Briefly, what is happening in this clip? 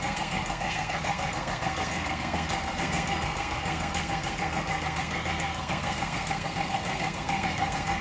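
Electric tyre-changer machine.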